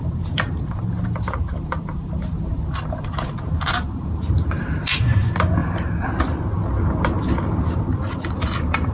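Scattered small clicks and taps as a Stratocaster's plastic pickguard, loaded with its pickups, is handled and lifted off the guitar body, with one sharper tap about four and a half seconds in.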